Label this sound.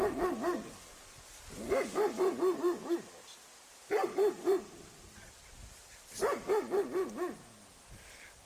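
dog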